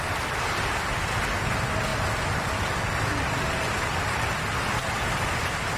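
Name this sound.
audience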